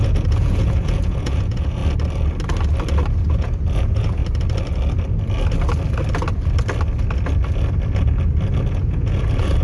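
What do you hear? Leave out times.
A vehicle driving along a sandy dirt track, heard from inside the cab: a steady low rumble of engine and road noise, with light clicks and rattles throughout.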